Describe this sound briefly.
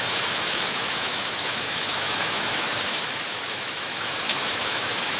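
Heavy rain pouring steadily onto paved ground, an even hiss of water.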